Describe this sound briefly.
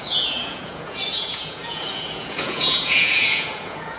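Birds chirping and calling, played from a CatTV video through an Echo Show's speaker.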